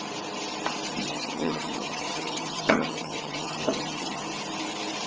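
Rolling pin rolling out small rounds of dough into puris, giving a few light knocks and rubs, the clearest about two and a half seconds in, over a steady background hiss.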